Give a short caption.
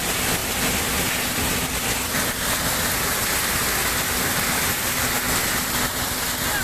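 Tractor-driven chickpea threshing machine running steadily: a loud, even mechanical din with a constant low hum, and the hiss-like rattle of chickpeas being shaken over its perforated steel sieve.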